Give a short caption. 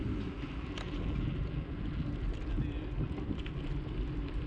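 Wind rushing over the microphone with a steady low rumble of tyres rolling on the path as a bicycle rides along.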